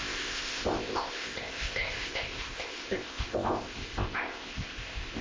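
Taro pieces sizzling in a wok over a strong gas flame while a metal ladle stirs and tosses them, with repeated scrapes and knocks of the ladle against the wok. The sauce is nearly cooked off and sesame oil has just gone in.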